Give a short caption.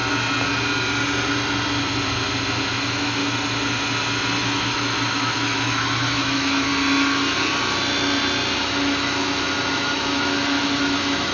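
Motor-driven experimental generator whirring as it is brought up to speed toward about 2200 RPM.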